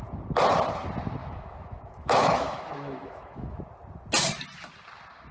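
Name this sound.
gunshot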